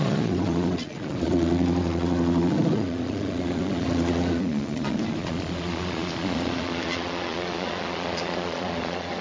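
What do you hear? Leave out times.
Off-road truck engine running as the vehicle crawls over rock and gravel, its revs rising and falling repeatedly, heard close up from a body-mounted camera.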